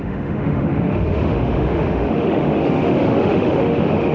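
Continuous rushing rumble of a rocket explosion in the air: a dense, even noise with no separate bangs, dipping briefly at the start and swelling back within the first second.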